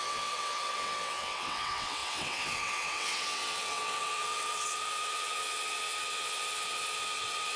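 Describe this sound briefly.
Carpet extractor's vacuum motor running steadily with a high whine, pulling through the upholstery tool on a cloth car seat.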